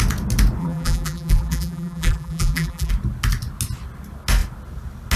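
Typing on a computer keyboard: a quick, uneven run of key clicks as a file path is entered, with two louder key strikes near the end.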